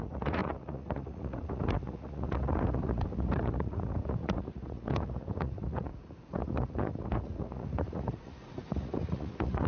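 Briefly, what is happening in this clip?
Heavy wind buffeting the microphone in gusty crackles, over the low running sound of an XPT diesel passenger train moving past.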